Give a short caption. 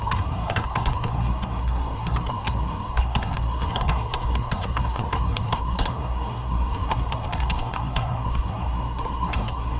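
Typing on a computer keyboard: quick runs of key clicks broken by short pauses. Underneath is a steady low hum and a thin steady whine.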